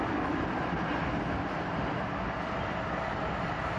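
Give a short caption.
MTR M-Train electric multiple unit running through a tunnel: a steady rumble of wheels and running gear, with a faint wavering drone coming and going.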